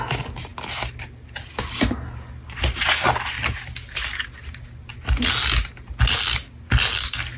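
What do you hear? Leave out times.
Paper crafting at a table: cardstock and patterned paper being handled, slid and pressed down, with short rasping strokes of a tape runner laying adhesive. The sounds come in irregular bursts.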